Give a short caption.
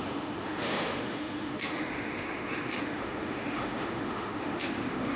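Eating by hand from steel plates: chewing and mouth smacks, with fingers mixing rice and picking at fish on the plates, giving irregular sharp clicks and soft wet scrapes. A faint steady hum runs underneath.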